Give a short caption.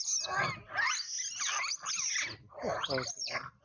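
Long-tailed macaque screaming.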